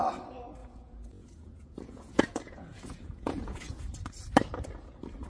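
Sharp knocks of a tennis ball on a hard court: two loud ones about two seconds apart, with a fainter one between. A voice is heard briefly at the start.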